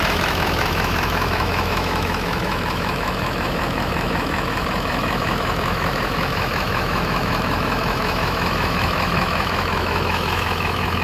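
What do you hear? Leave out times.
Ford 7.3 Powerstroke turbo-diesel V8 of a 1996 F-250 idling steadily.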